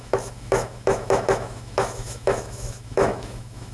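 Chalk writing on a chalkboard: a string of short, sharp taps and scratches as strokes are drawn, about eight of them, the loudest a little after three seconds.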